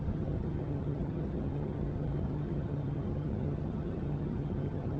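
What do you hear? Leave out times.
Airliner cabin noise in flight: a steady low rumble of jet engines and rushing air, holding level without change.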